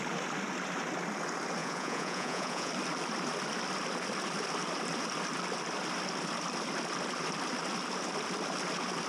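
Small forest brook running over rocks: a steady rush of water that cuts off suddenly near the end.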